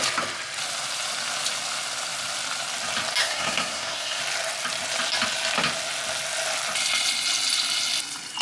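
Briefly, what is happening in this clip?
Soup cooking in an enamel pot on a gas stove: a wooden spoon stirs and knocks against the pot over a sizzling, bubbling hiss.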